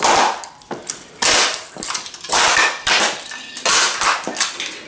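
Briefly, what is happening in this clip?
Christmas tree ornaments being stomped on and smashed against a tile floor.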